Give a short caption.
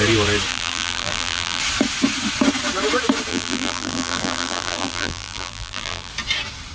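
Tomato-and-onion masala sizzling steadily in hot oil in a large aluminium pot while a metal spoon stirs it.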